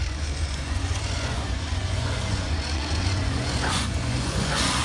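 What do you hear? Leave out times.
Off-road 4x4 truck engine running.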